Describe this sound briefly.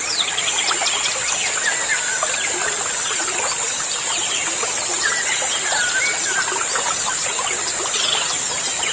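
Birds calling over a steady hiss.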